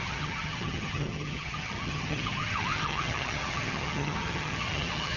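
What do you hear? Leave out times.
Boeing 737-800 jet engines running at taxi power over a steady low rumble of wind, with airport fire-truck sirens wailing faintly a few times.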